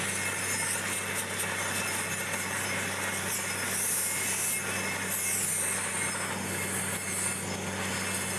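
Borewell drilling rig running while it drills: a loud, steady engine drone under a harsh, hissing noise from the drilling as it flushes muddy slurry out of the bore. The engine note drops slightly near the end.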